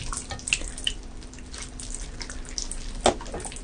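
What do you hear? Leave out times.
Live ice gobies wriggling wet in a metal mesh strainer: a steady, dense, splashy crackle with water dripping through the mesh.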